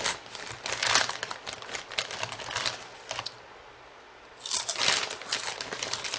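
A large plastic snack bag being handled and crinkled, in rustling bursts, a short pause of about a second, then louder, steadier crinkling.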